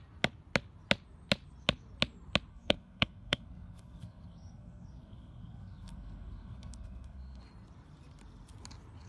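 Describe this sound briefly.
Stainless steel trampoline anchor pegs clinking together as they are handled and fitted into their sleeve.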